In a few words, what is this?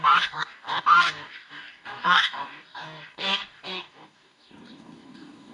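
goose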